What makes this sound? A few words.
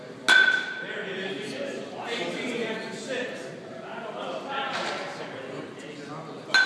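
baseball bat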